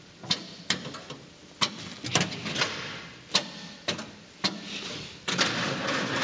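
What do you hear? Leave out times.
A series of sharp, irregular clicks and knocks.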